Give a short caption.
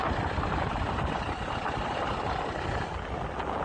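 Steady engine and road noise from a moving open vehicle, with wind rumbling on the microphone.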